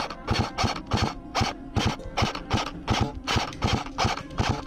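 AK-pattern airsoft rifle firing single shots in quick succession: about fourteen sharp shots at a steady pace of nearly three a second.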